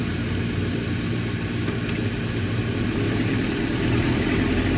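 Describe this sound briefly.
Car engine with no exhaust system running steadily while driving, a deep engine drone heard from inside the cabin.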